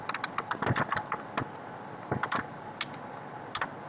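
Typing on a computer keyboard: a run of irregular keystrokes, a short pause about halfway through, then a few single taps near the end.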